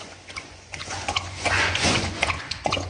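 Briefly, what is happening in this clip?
A dog eating dry kibble from a bowl.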